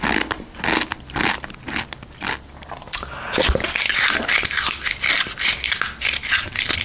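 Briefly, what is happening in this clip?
Rapid, dense crunching and crackling of dry raw instant noodles being bitten and chewed. It comes in bursts.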